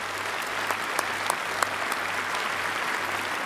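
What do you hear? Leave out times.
Large audience applauding.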